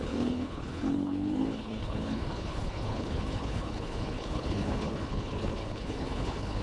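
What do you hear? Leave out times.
Single-cylinder dirt bike engine running hard as it is ridden, revving up and down with the throttle.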